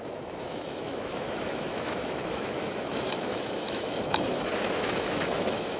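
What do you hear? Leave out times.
Mountain bike rolling fast down a loose gravel trail, heard from a helmet camera.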